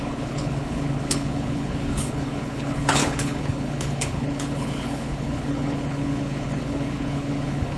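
Steady low electrical hum, with a few light clicks and a brief scrape about three seconds in from handling the kickstart return spring and shaft of a BSA C15T gearbox.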